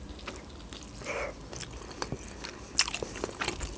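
A bite into a fried khinkali dumpling, then chewing with small wet clicks scattered through, and a short breathy hiss about a second in.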